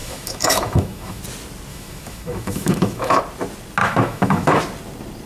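A hand-held spray pump crimper clicking and knocking as it is worked over a metal spray pump on a glass perfume bottle to crimp it shut. There are a few sharp clicks early on, then a quicker cluster of clicks and clacks from about three to five seconds in.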